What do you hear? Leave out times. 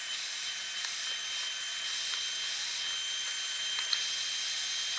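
Drill Master heat gun blowing hot air: a steady hiss.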